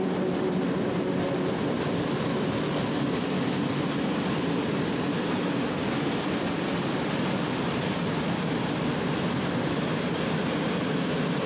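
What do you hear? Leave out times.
Freight train of open wagons rolling past at speed: a steady, loud rush and clatter of wheels on the rails.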